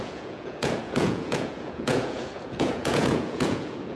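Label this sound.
fireworks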